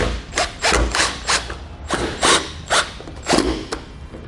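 Cordless drill with a Phillips bit driving the mounting screws of a cab marker light into the truck's sheet-metal roof, in a run of short, uneven bursts.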